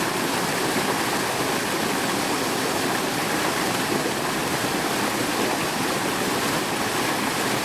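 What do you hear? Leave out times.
A mountain valley stream rushing steadily, a constant even wash of water.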